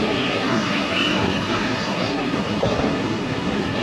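Several short bird chirps and twitters over steady outdoor background noise.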